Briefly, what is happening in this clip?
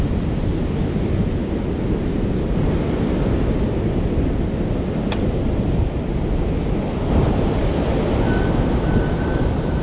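Steady rush of ocean surf breaking against a rock seawall at high tide, mixed with wind buffeting the microphone of a moving bike camera.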